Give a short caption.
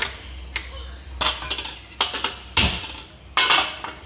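A cooking pan and utensils clattering as the pan is set on the stove: a handful of sharp knocks and clinks.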